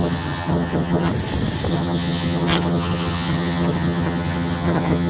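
Wind buffeting the microphone on a moving ship's deck: a steady low rumble with short gusty spikes.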